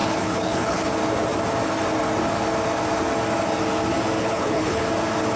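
INDEX MS22C CNC multi-spindle screw machine running behind its closed enclosure door: a steady, even mechanical hum with several held tones that does not change in level.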